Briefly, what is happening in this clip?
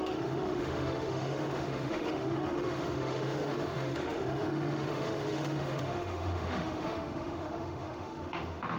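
Forge blower running steadily with an evenly pulsing hum, feeding air to the fire while the steel is heated.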